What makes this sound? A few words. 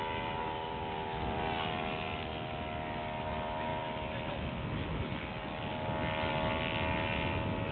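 model aircraft engine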